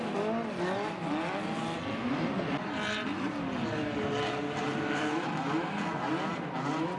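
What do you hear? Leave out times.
Several banger racing cars' engines revving over one another, their pitch rising and falling continually as the cars race round the track.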